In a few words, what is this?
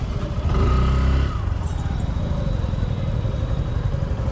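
motorcycle engine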